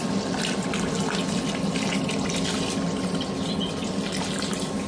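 Water poured in a steady stream from a glass jug into a stainless steel pot of stew, splashing into the thick sauce. A faint steady hum runs underneath.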